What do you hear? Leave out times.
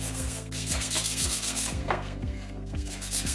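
An abrasive hand tool rubbing along the edges of a wooden jig in quick, even back-and-forth strokes.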